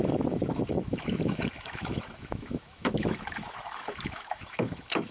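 Canoe paddle strokes splashing in river water, with water dripping and pattering from the blades. The splashing is heaviest at the start, then thins into scattered drips and sharp taps, with one sharper tap about four and a half seconds in.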